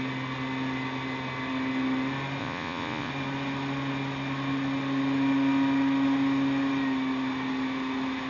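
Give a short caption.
Great Planes Piper J3 Cub RC model's motor and propeller running at climb power, a steady droning tone, heard close from a camera mounted under the wing with wind rushing past.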